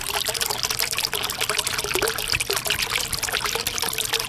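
Shallow water running over rock, a steady trickle with many small splashes.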